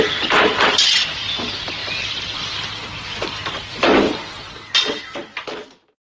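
Battle-scene sound of hand-to-hand fighting: a run of sharp clashes and thuds, with a bright ringing clash about half a second in, a heavier one about three and a half seconds in and a few more after it. The sound then cuts off suddenly.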